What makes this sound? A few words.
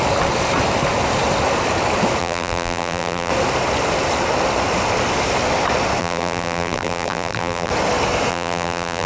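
river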